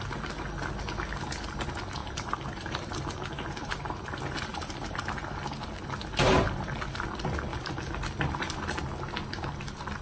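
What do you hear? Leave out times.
Chicken and chana daal bubbling in a saucepan while a spatula stirs through it.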